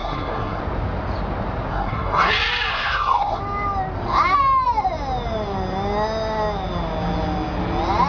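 Two domestic cats yowling at each other in a territorial standoff: long, wavering caterwauls that slide up and down in pitch. There is a sharper, louder yowl about two and a half seconds in and another about four and a half seconds in, and a lower drawn-out moan underneath near the end.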